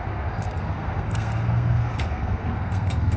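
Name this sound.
voices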